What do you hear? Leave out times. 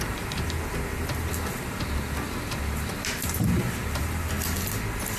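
Light clicks and taps of hands handling cardboard tubes and a hot glue gun on a cloth-covered table.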